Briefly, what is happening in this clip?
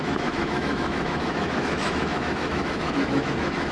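A spirit box sweeping through radio stations: a steady, rapidly chopped hiss of static.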